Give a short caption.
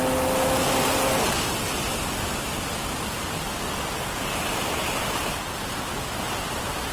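Steady rushing airflow over an RC glider's onboard camera microphone in flight.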